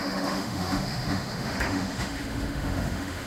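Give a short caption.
Bombardier Flexity 2 tram passing close by, its wheels clicking over the rail joints and pointwork, with two heavier rumbles as the bogies roll past.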